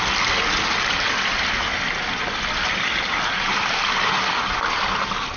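Water pouring steadily from a black rubber bucket into a plastic container, thinning out near the end.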